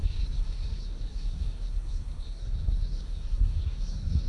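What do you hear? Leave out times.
Grassland ambience.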